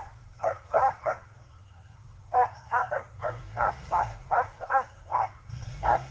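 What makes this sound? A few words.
sled dogs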